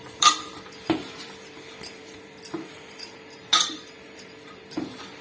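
Hands kneading mashed-potato dough in a steel plate: a few sharp clinks and taps spaced irregularly as fingers and bangles knock against the metal.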